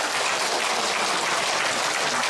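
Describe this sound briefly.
Audience applauding.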